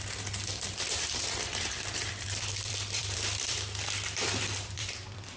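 Phones being handled: a run of light rustles, crinkles and small clicks, over a faint steady low hum.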